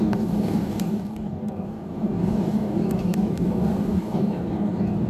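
Steady low hum inside the cabin of an Airbus A320 taxiing after landing, with a few light clicks.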